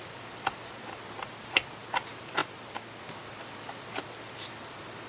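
Light, irregular clicks and taps from a plastic spreader working Bondo body filler onto a 3D-printed plastic drone shell, about eight faint ticks over a few seconds.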